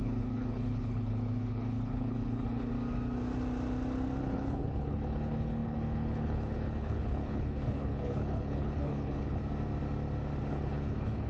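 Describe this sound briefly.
A motor vehicle's engine running steadily, its pitch drifting up and down.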